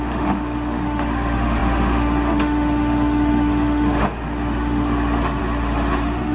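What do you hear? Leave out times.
Case 580D backhoe loader's engine running steadily while the backhoe boom swings and the bucket moves.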